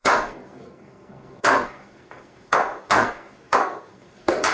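A slow clap by a small group of men: single hand claps with a short ringing tail, more than a second apart at first, quickening to several a second toward the end as more hands join in.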